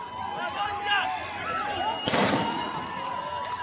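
Crowd of protesters shouting, many voices overlapping, with a single loud bang a little over two seconds in.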